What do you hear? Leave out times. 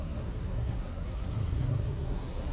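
A low, uneven background rumble.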